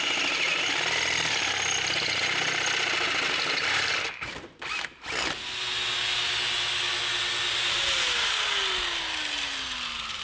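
Electric drill boring a hole through a steel bar, steady grinding whir of the bit cutting metal. It stops briefly a little under halfway through and starts again, with a falling whine near the end.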